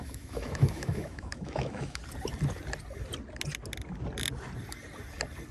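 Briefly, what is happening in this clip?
Sea water slapping and splashing against the hull of a small boat, with wind on the microphone and scattered sharp clicks from a spinning reel being wound in.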